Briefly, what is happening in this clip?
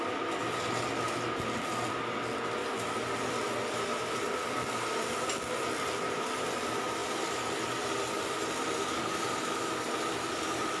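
Steady, dense machinery noise with a constant high whine running underneath, typical of a ship's engine room.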